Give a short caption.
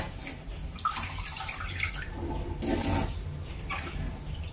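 Kitchen tap running into a plastic bowl of shrimp in a stainless steel sink as hands swish them clean.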